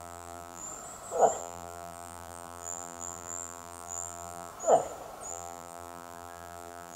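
Two short calls falling steeply in pitch, one about a second in and one about four and a half seconds in: a hunter's imitation of a cow moose, calling for a rutting bull. Faint high chirping runs underneath.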